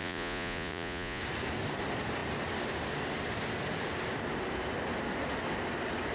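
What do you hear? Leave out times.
Water spraying from the nozzles of a WashTec SoftCare2 Pro rollover car-wash gantry onto a car, a loud steady hiss that swells and eases.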